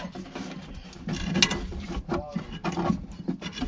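Irregular metallic clicks and scraping of hands and a tool working at the fuel filler neck's bracket under the body, loosening the 10mm bolt that holds it.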